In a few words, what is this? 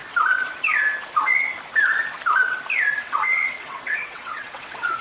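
bulbul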